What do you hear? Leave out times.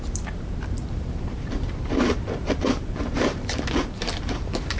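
A person chewing crunchy bite-sized brownie cookies.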